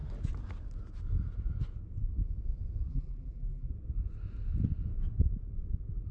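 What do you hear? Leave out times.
Footsteps on a concrete walkway, with irregular thuds and knocks from the phone and clothing being handled.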